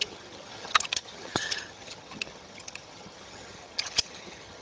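Iron safety chains and a harness carabiner clinking and rattling against each other as a climber grips and pulls along them, in a handful of scattered metallic clicks, the sharpest a little after four seconds in.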